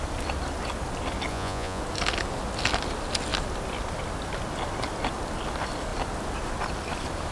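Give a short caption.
A person biting into and chewing grilled corn on the cob.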